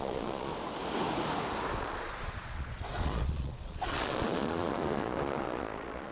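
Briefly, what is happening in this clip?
Small surf breaking and washing up a gravel beach, with wind buffeting the microphone.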